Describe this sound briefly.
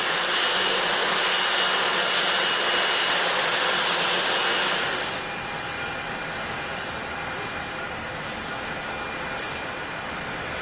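Jet engines of a Japan Airlines Boeing 777-200ER taxiing on a wet apron: a loud, steady rush with a thin high whine that comes and goes.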